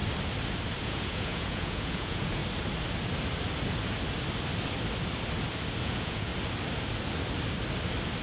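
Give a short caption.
Waterfall plunging into a pool: a steady, unbroken rush of falling water and churning whitewater.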